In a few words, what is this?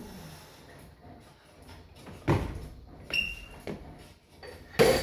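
barbell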